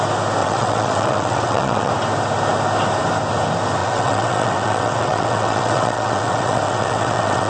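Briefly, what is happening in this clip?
Morbark 4600XL tracked horizontal grinder running under load, its Caterpillar C27 diesel engine giving a steady low drone over the noise of wood being ground.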